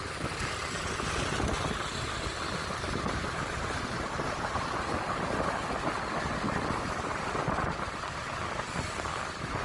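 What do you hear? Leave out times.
Small motorbike running along a road, its engine and riding noise steady.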